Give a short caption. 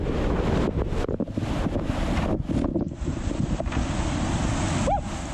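Loud, steady rush of whitewater rapids heard at close range from a kayak through an action camera's microphone, with wind and water buffeting the mic.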